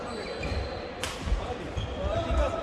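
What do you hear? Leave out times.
Reverberant sports-hall bustle of indistinct voices and shouted calls, broken by scattered sharp knocks of a ball striking bat and floor.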